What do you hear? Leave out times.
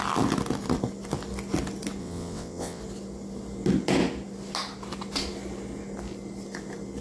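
Plastic cling film crinkling and crackling as it is stretched and pressed around a metal cake pan, with scattered light clicks and taps.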